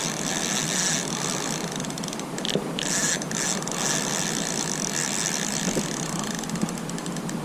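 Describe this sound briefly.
Fixed-spool fishing reel being wound while playing a hooked barbel: its gears whirring in long spells, with a few sharp clicks.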